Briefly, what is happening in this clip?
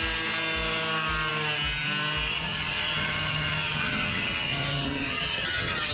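Angle grinder cutting through galvanized sheet steel with a cut-off wheel.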